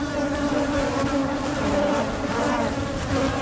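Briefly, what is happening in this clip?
Flying insects buzzing, a faint, steady drone.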